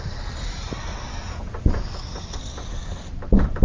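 Dry-erase marker squeaking across a whiteboard in two long strokes as it draws a pair of axes. A few low knocks come near the end.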